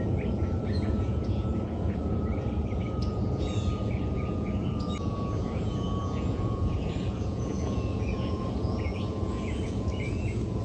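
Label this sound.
birds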